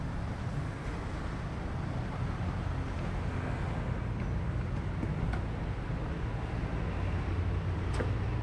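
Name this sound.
street noise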